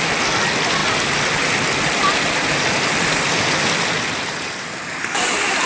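Steady rush of water cascading over rock ledges at a small waterfall. It drops briefly about five seconds in, then returns.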